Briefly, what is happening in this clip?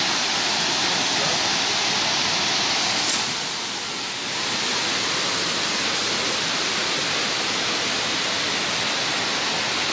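Steady rushing of white water pouring over low stone river weirs.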